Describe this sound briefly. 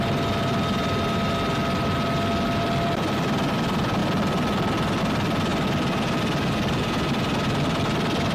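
Helicopter in flight heard from inside the cabin: a loud, steady rush of rotor and engine noise with a steady high turbine whine over it.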